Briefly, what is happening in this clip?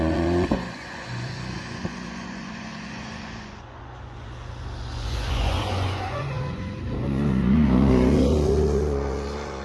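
Chevrolet Corvette C8's 6.2-litre V8 accelerating hard through the gears, its exhaust note climbing in pitch and dropping back at each upshift, in several pulls heard both close at the tailpipes and as the car pulls away.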